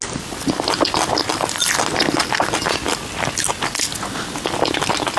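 Close-miked chewing of a cream cake with a crunchy crumb and cookie topping: many quick, irregular crisp crunches.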